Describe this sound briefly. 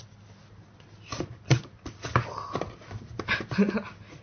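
Scattered, irregular light taps, knocks and scratches on a cardboard box as a cat bats with its paw at a feather toy popping up through holes in the box.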